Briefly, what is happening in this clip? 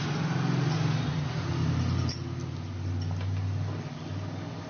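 Thick tamarind fish curry bubbling at a rolling boil in a clay pot, a steady low blubbing.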